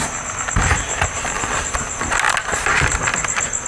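Knocks, clicks and cardboard rustling as portable DVD players are handled in a cardboard carton, with a low thump about a second in and sharper clicks later. Crickets chirp steadily behind.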